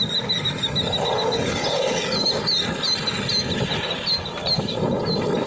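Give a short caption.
Killdeer calling in a squabble between several birds.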